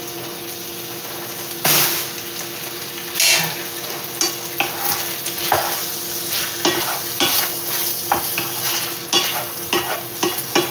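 Wooden spatula stirring and scraping sliced sausage and vegetables in a frying pan as the food sizzles, with many small knocks against the pan from about four seconds in. Two louder knocks come about two and three and a half seconds in.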